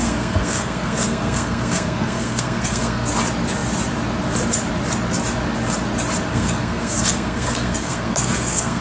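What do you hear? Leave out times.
Pastry blender's wire blades scraping through flour and lard and knocking against a stainless steel mixing bowl while the fat is cut in for pie crust: an uneven run of soft scratches with a few sharper clinks.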